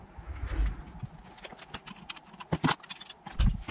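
A few clicks and knocks of metal alternator parts being handled on a cardboard-covered bench as the front housing comes off, with a dull thud about half a second in and the loudest knock near the end.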